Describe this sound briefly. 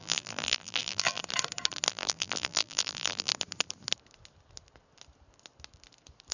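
Spruce-wood campfire crackling and popping with many quick snaps.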